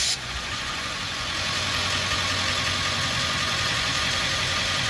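Ford 7.3 L Powerstroke V8 turbo diesel in an '02 E-350 van, idling steadily, with a brief burst of hissy noise right at the start.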